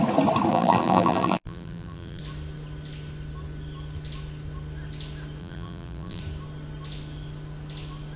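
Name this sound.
water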